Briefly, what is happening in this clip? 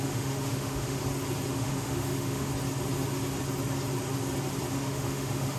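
Steady low machine hum in a metal shop.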